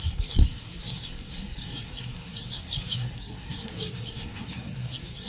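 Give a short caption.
Birds chirping faintly in many short, quick falling notes.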